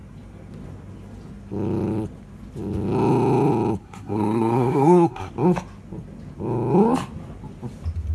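Miniature schnauzer giving a string of about five drawn-out growling grumbles, some rising in pitch at the end, the demand noises it makes to have its ball thrown. A few short clicks come near the end.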